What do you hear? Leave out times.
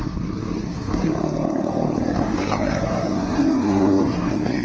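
Motocross dirt bike engine at race pace, repeatedly revving up and falling off as the rider works the throttle and shifts through the corners.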